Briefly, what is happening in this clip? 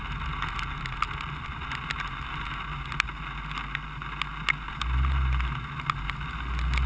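A car driving through wet streets in rain: steady engine and tyre noise with many scattered sharp ticks, as of raindrops hitting the camera.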